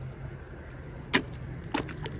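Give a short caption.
Sharp clicks and knocks from a spinning reel and rod being handled.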